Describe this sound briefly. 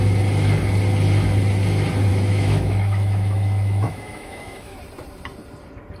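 Indesit IWDD7143 washer dryer tumble drying: the drum motor and drying fan run with a loud steady hum and rush of air.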